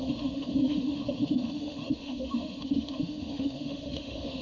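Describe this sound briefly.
Underwater ambience picked up by a camera in its housing: a steady, muffled rush of water.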